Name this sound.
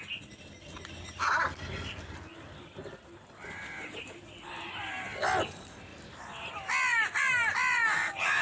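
crow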